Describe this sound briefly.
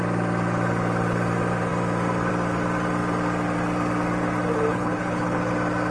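John Deere 1025R's three-cylinder diesel engine running steadily while it drives a loader-mounted hydraulic auger boring a hole.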